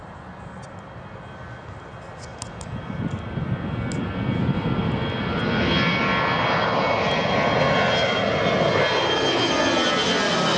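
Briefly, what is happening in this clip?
Airbus A319 jet engines at takeoff thrust as the airliner climbs out and passes overhead.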